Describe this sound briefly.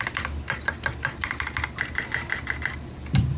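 Typing on a mechanical keyboard with Cherry MX linear switches: a quick, steady stream of keystrokes with a few short pauses.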